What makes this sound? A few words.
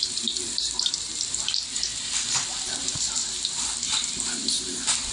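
frying oil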